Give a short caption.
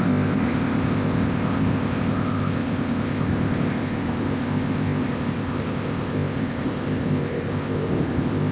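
Steady running noise inside a moving passenger train car: a continuous deep rumble of wheels and running gear.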